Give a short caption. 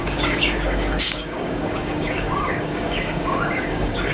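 Budgerigar making soft chirps and warbling chatter throughout.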